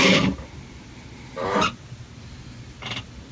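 Plastic action figures being picked up and slid across a tabletop by hand: a brief rubbing scrape at the start, then two faint handling sounds later on.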